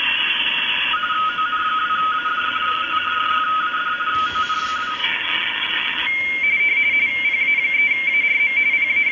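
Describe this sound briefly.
RTTY signal through an Icom IC-7100 transceiver's speaker: a station calling CQ, a fast warble of two closely spaced tones keyed back and forth.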